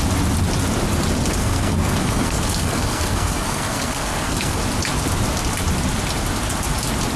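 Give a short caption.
Steady rain falling, with scattered drops ticking.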